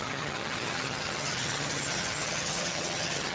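Busy street noise with a motor vehicle's engine humming close by, strongest from about a second in until shortly before the end, over a steady wash of background voices.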